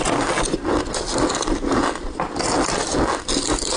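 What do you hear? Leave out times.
Hard ice being bitten and crunched between the teeth, close-miked: a dense, continuous run of sharp cracks and crunches.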